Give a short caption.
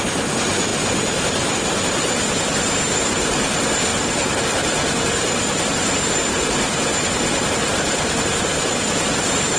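Helicopter hovering: steady rotor and turbine noise.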